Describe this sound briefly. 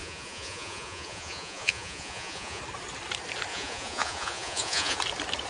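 Shallow creek running steadily over rocks. A few sharp clicks stand out.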